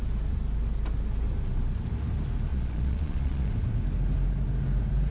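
Vehicle interior noise while driving in heavy rain: a steady low engine and road rumble under an even hiss of rain and wet tyres, with one light click about a second in.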